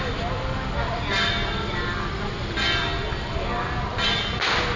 Zhongxiao Rd., Huwei Township - Matsu Pilgrimage Procession
Firecrackers and fireworks, Many people gathered at the intersection, Matsu Pilgrimage Procession